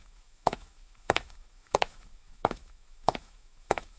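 Footsteps walking at a steady pace on a hard floor, about three steps every two seconds, each step a sharp double click of heel then toe.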